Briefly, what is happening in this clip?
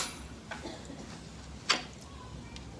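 Handling noises from dosing a cat with a plastic oral syringe: a few scattered light clicks and taps.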